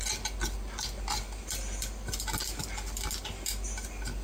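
Knife clicking and tapping against the bottom and sides of a glass baking dish while a tray of semolina cake is cut into pieces. The ticks are light and uneven, several a second.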